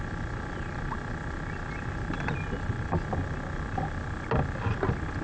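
Knocks and clatter of a fishing rod being handled and pulled from its holder in a small boat, loudest about three quarters of the way through, over a steady hum.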